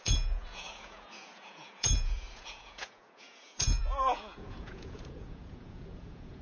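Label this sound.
hammer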